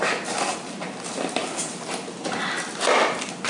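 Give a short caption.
Cardboard packaging rustling and scraping as a toy blaster's bipod is worked out of its box insert.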